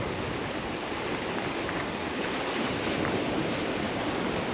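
Ocean surf breaking and washing against the rocks of a jetty: a steady rushing noise.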